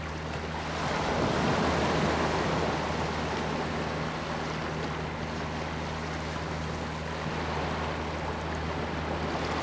龍門村, Huxi Township - At the beach
At the beach, sound of the Waves, There are boats on the sea
Zoom H2n MS+XY